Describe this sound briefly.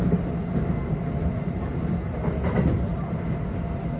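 Kintetsu 1252-series electric train running steadily along the line: a constant rumble of wheels on rail with a faint motor whine that holds one pitch.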